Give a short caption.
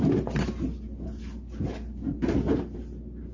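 Kitchen handling noises: a few scattered knocks and scrapes as cookware is moved about on a wooden board.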